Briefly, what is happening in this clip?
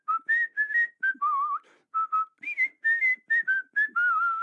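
A person whistling a tune: a quick run of short notes with a few slides between them, ending in one long note held with a vibrato.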